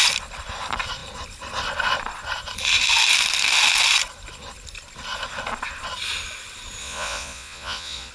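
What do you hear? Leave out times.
Kayak paddle strokes.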